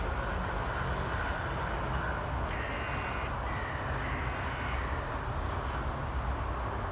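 Crows cawing from a flock in a treetop, two calls about two and a half and three and a half seconds in, over a steady low rumble.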